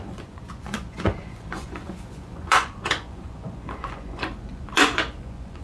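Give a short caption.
Plastic food processor lid and pusher clicking and knocking into place on the bowl.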